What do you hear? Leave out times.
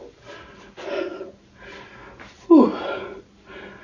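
Person with a cold catching her breath after jumping rope: short, uneven heavy breaths.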